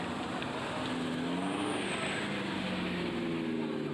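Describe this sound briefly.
A car engine running close by on the road.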